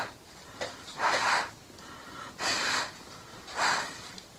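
Short puffs of breath blown through a plastic straw across wet acrylic pour paint, about one every second and a half.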